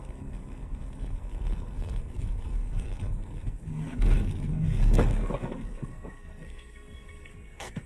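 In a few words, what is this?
vehicle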